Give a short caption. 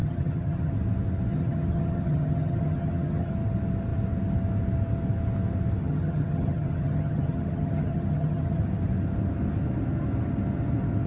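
Steady cabin noise inside a Boeing 787-9 airliner: a low rumble of engines and airflow with a few steady hums on top, and a couple of faint clicks.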